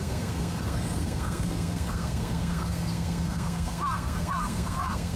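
Waterfowl on a lake giving a run of short calls, about two a second, growing louder from about three and a half seconds in. A splash on the water comes about three and a half seconds in.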